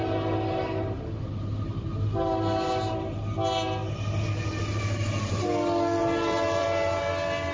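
Union Pacific GE C45ACCTE lead locomotive's air horn sounding long, long, short, long, the pattern of a grade-crossing signal. The last long blast drops slightly in pitch as the locomotive passes, over the steady low rumble of the diesel engines.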